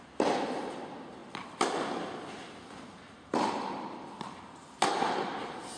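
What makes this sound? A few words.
tennis ball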